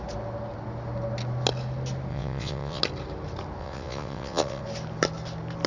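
Pickleball paddles striking the plastic ball in a rally: a series of sharp pops roughly a second apart, some fainter, over a steady low hum.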